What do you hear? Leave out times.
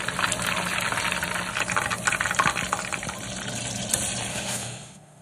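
Hot oil sizzling and crackling in a saucepan as battered chicken wings deep-fry.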